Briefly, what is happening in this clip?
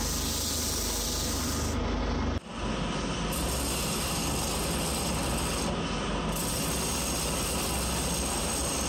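Wood lathe motor running while sandpaper is held against the spinning wooden workpiece.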